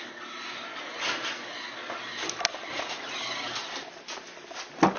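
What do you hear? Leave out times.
Handling noise and footsteps as a hand-held camera is carried.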